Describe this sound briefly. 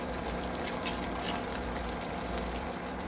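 Bulgogi-mushroom hot pot broth simmering: a faint, steady bubbling hiss with a few soft ticks.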